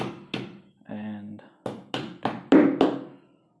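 A hammer striking a short PVC spacer pipe to drive a PVC sleeve into the centre hole of a cast cement weight plate: about seven sharp knocks, two early and then a quicker run of five in the second half. The last blows come as the sleeve is driven all the way in.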